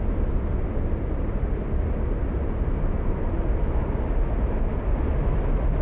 Neustadt-Nord, Cologne, Germany - trains at night
Köln, Schmalbeinstr. night ambience, trains of all sort pass here at night, but the cargo trains are most audible because of their low speed and squeaky brakes. it's the typical night sound in this area
(Sony PCM D50, DPA4060)
Nordrhein-Westfalen, Deutschland, European Union, 18 July, 00:05